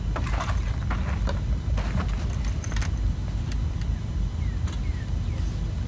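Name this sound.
fishing tackle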